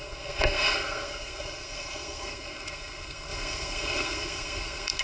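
A sharp knock about half a second in, then a quick pair of clicks near the end: a baitcasting rod and reel being handled close to the microphone.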